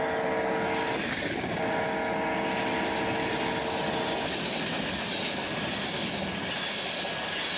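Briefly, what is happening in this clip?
Freight locomotive's multi-tone horn sounding several blasts for the grade crossing.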